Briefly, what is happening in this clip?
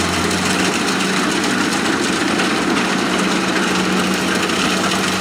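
Kubota combine harvester's diesel engine running steadily.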